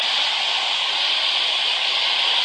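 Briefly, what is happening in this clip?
U Class No. 31806 steam locomotive releasing a large volume of steam, a loud, steady hiss without chuffing.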